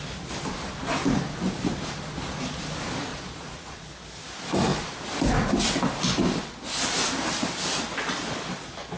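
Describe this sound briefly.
Two grapplers in gis moving on a foam mat: gi fabric rustling and bodies scuffing.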